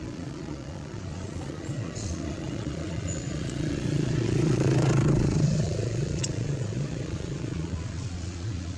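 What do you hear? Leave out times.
Motor vehicles passing by.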